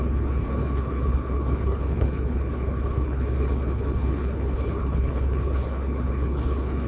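Steady low room hum with a faint thin whine over it, and a few soft brushing strokes of hands kneading and stretching a bare arm in the second half.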